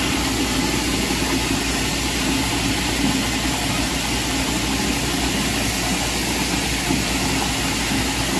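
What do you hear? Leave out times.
Reverse osmosis water purification unit running steadily in its rinse cycle, flushing out disinfectant after disinfection: a constant, even machine hum.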